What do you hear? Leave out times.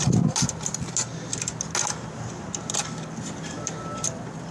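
A spring-loaded rat trap being set by hand: scattered light metallic clicks and clinks, some in quick clusters, with small handling knocks.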